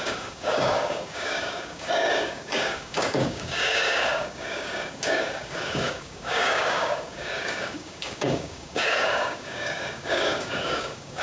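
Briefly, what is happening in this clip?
A woman breathing hard from exertion.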